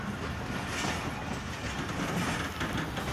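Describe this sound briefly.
Passenger train coach rolling along the track, heard from an open window: a steady rumble of wheels on rail with frequent sharp clicks over the joints.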